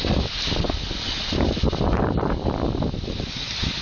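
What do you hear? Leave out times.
Heavy rain falling as a steady hiss.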